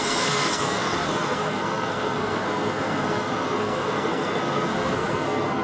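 Honda V6 engine idling steadily in a shop, under an even mechanical hum. Right at the start comes a short hiss with a high whine that rises and then falls over about a second and a half, the loudest moment.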